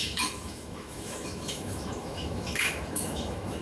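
Chopsticks clicking against bowls three times during a noodle meal, over a steady hiss of heavy rain.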